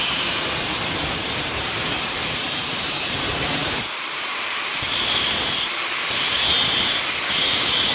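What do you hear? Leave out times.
Angle grinder with a thin cut-off wheel cutting through tacked-together sheet steel, a loud, continuous high-pitched grinding with several brief dips in level.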